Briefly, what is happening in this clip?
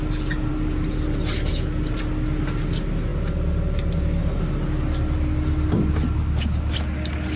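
School bus started.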